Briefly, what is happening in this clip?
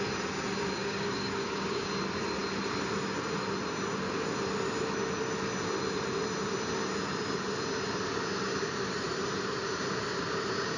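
Bombardier Challenger (CL60) business jet's twin rear-mounted turbofan engines running steadily while it taxis: a constant high whine over a broad rushing sound.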